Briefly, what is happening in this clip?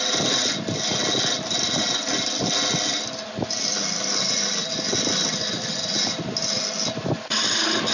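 Steel turning tool cutting into a wooden blank spinning on a wood lathe: a continuous rough scraping, broken again and again by short gaps as the tool eases off the wood, over a faint steady hum.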